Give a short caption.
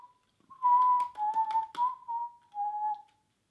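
A person whistling a tune in short, gliding notes, with two pauses.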